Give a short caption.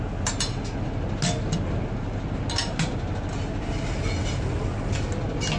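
Irregular sharp metal clinks and knocks, about eight of them, as a spring-loaded metal bracket is handled and seated onto a plastic sink basin, over steady background noise.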